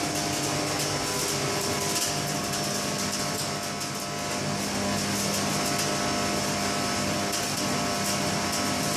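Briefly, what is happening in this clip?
Manual arc (stick electrode) welding crackling and sizzling in several booths at once, over a steady hum of the fume extraction and welding equipment.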